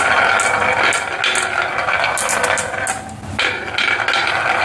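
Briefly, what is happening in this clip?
An orange plastic toy truck handled and pushed over a wooden tabletop, with scattered plastic clicks and knocks.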